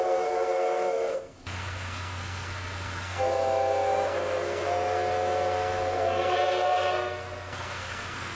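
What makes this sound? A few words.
steam whistle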